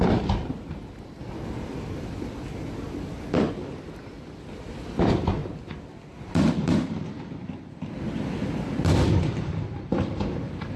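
Aerial firework shells bursting: about six sharp bangs a second or more apart, including a quick pair about six and a half seconds in, with the loudest bang about nine seconds in.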